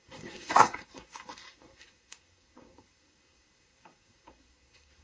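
Handling noise from a hardcover picture book being held up and shifted: a few soft rustles and taps, the loudest about a second in, then faint scattered ticks.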